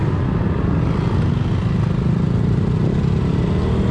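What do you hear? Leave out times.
Several vehicle engines running in a slow convoy, their pitch rising and falling as they rev and pass.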